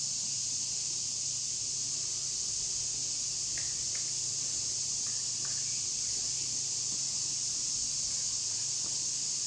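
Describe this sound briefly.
Steady insect chorus, an even high-pitched buzz that holds without a break, with a faint low hum underneath.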